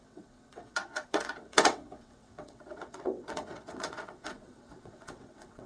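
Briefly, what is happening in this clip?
Scattered metal clicks and knocks of hand work as the lower two 11/32-inch nuts are loosened and taken off the lock assembly inside a vending machine door.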